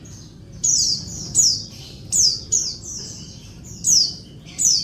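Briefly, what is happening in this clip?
Female pleci (a white-eye) calling.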